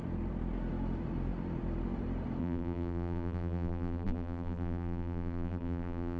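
Sport motorcycle engine idling steadily, a low even rumble.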